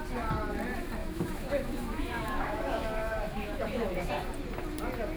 National Yang-Ming University Hospital, Yilan City - In the hospital lobby
In the hospital lobby, Old people are waiting to receive medication, Between incoming and outgoing person, Binaural recordings, Zoom H4n+ Soundman OKM II
Yilan County, Taiwan, 5 November, 08:51